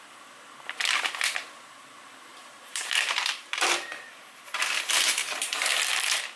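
Plastic packaging bags crinkling and rustling as items are handled and pulled from a cardboard box, in about four bursts, the last lasting over a second.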